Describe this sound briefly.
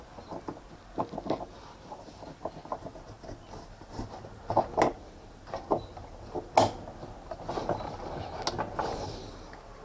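Irregular light clicks and knocks of washing-machine parts being handled as the top plate is set down on the drum of a top-loader.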